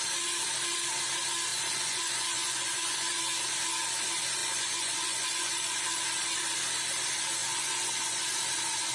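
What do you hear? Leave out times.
Handheld rotary buffer with a small wire wheel running steadily at speed, a constant whine, as it grinds the rubber of a tubeless tyre's inner liner; the low grinding under the whine rises and falls a little as the wheel is pressed against the rubber. This is the buffing of the liner around the damage before a patch goes on.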